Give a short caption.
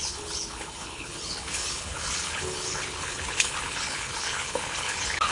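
Food sizzling in a covered pot on a wok.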